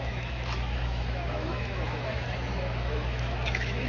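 Chewing liquid-nitrogen-frozen cereal balls, with a short breath blown out near the end that carries the cold vapor. Behind it is the steady low hum and faint voices of a busy indoor hall.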